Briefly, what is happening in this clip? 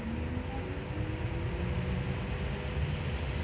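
Electric bus traction motor whining, rising steadily in pitch as the bus accelerates, over low road rumble.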